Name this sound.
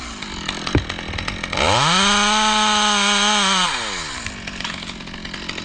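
chainsaw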